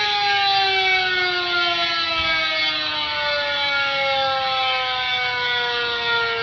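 Sterling M5 siren winding down: after holding a steady pitch, its two tones slide slowly downward together, the lower one fading out about halfway through.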